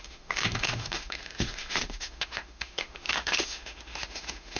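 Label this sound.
corner punch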